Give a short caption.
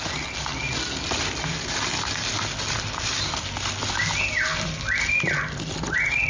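Crinkling of a clear plastic bag being handled and cut open with scissors, with short rustles and snips.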